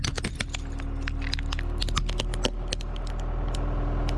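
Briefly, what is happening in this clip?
Vehicle engines running as tyres roll over plastic toys, a toy tram and a toy car among them, with repeated bursts of plastic cracking and crunching under the wheels; the sound changes abruptly several times as one crushing clip cuts to the next.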